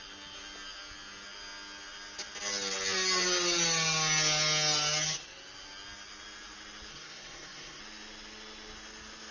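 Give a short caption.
Dremel 300 rotary tool running at its lowest speed with a cutoff wheel, cutting through brass sheet in repeated passes. Each pass adds a loud grinding hiss and drags the motor's whine down in pitch, and the pitch rises back when the wheel comes off the metal.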